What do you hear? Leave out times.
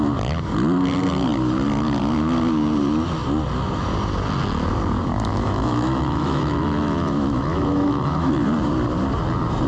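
Motocross dirt bike's engine, ridden hard on the track: revs climbing and dropping back over and over as the rider accelerates, shifts and brakes.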